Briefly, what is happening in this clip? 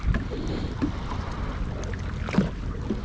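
Small fishing boat under way on its electric trolling motor: steady low wind and water noise, with scattered light knocks and clicks.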